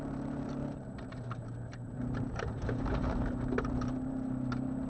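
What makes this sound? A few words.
rally car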